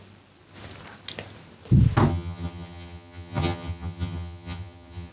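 A few faint clicks and taps, with one louder knock about two seconds in.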